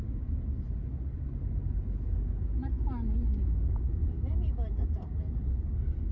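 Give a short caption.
Car driving along a dirt road, heard from inside the cabin: a steady low rumble of engine and tyres.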